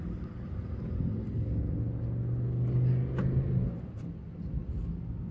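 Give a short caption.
A car engine running with a low, steady hum.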